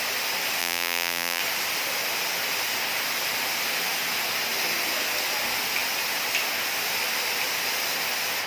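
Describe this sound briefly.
Compressed-air paint spray gun hissing steadily as it sprays paint.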